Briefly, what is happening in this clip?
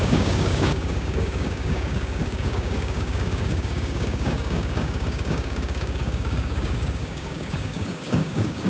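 Stone jaw crusher running with a steady low drone, rock knocking and cracking between its jaws.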